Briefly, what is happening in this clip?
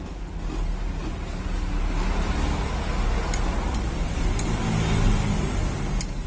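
A man eating a meal, chewing.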